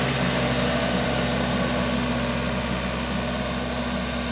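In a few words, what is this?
track loader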